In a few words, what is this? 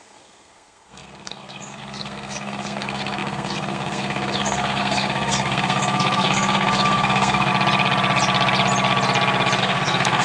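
light aircraft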